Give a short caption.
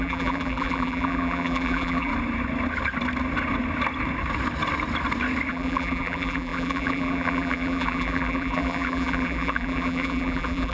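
Off-road prerunner race truck's engine running hard at a steady pace on a desert dirt track, mixed with rumbling road noise and wind, picked up by a camera mounted on the truck's hood.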